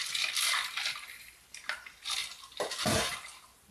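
A run of short clattering and scraping noises, the loudest a sharp knock about three seconds in.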